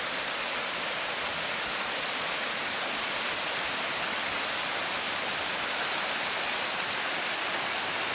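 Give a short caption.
A rocky mountain stream rushing steadily below a suspension footbridge, an even, unbroken wash of water noise.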